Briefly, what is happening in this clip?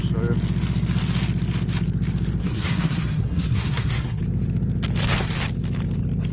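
A steady low motor hum.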